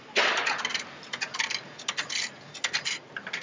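Drinks vending machine dispensing a can after a button press: a clunk and rattle as the can drops down the chute about half a second in, followed by a run of sharp metallic clinks and rattles. A sharp click near the end as the plastic flap of the dispensing bin is pushed open.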